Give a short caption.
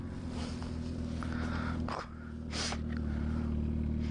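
Suzuki GSX-R sportbike engine idling steadily.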